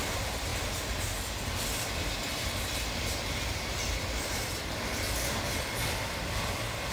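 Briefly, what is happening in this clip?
Freight train of enclosed autorack cars rolling past at steady speed: a continuous, loud rumble of steel wheels on rail, with the clickety-clack of wheels over the rail joints.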